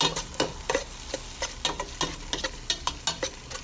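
Metal spoon scraping and clinking against a stainless steel pot as chopped onion, garlic and ginger are stirred in hot oil, with irregular clinks about three a second over a light sizzle.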